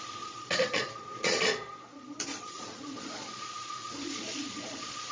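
Two loud metal clanks on an iron kadai in the first two seconds. Then a metal spatula stirs and scrapes shredded cabbage and potato frying in the pan, with a soft sizzle.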